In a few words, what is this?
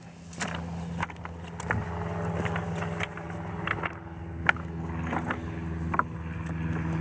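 engine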